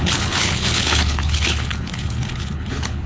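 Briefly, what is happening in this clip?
Clear plastic zip-lock bag and plastic sheeting crinkling and rustling as a handful of steel flywheel bolts is handled, with many small clicks.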